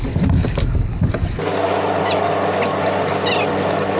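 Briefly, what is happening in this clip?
Mercury 60 hp outboard on a skiff running at slow trolling speed with a steady drone.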